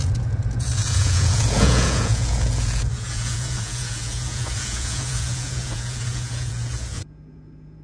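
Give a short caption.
Whole chicken sizzling and hissing on a rotisserie spit over a gas grill as fat and marinade drip, over a steady low hum.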